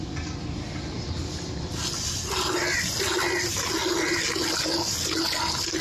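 Cow being hand-milked: squirts of milk from the teats hitting the frothy milk in a plastic bucket, in a quick, steady rhythm that starts about one and a half seconds in.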